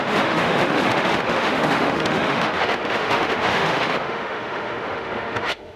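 Wind rushing over the microphone of a camera on a racing bicycle at speed: a dense, steady roar that eases a little about three and a half seconds in and drops off sharply near the end.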